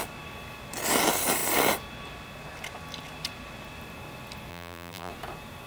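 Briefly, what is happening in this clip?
A person slurping ramen noodles, four noisy slurps, the last two the loudest and longest, with a few light clicks of chopsticks against a metal bowl before and after.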